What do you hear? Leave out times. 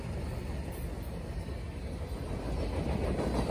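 A Norfolk Southern freight train passing.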